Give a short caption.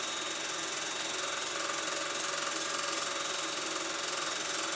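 Film projector running steadily: an even mechanical whirr and clatter with a constant hum.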